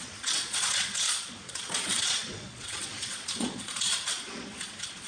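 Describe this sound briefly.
A 3x3 speedcube being turned very fast by hand during a solve: quick, irregular runs of plastic clicks and clacks as the layers snap round.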